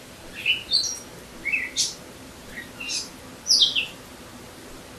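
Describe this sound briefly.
A bird chirping a handful of short, quick notes, some rising and some sliding down in pitch, over a faint steady hum.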